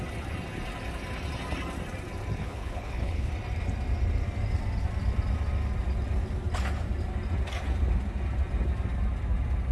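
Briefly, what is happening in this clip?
A vehicle driving slowly along a street, a steady low rumble of engine and road noise.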